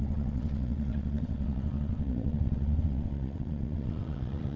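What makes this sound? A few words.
motorcycle engine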